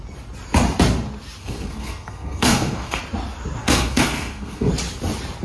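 Boxing gloves smacking into focus mitts during pad work: a quick one-two about a second in, a single hard strike near the middle, another quick pair a little later, then a run of lighter hits.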